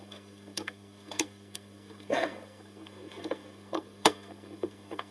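Scattered light clicks and knocks, about half a dozen, as a guitar control knob is pressed and worked onto a volume potentiometer's split aluminium shaft.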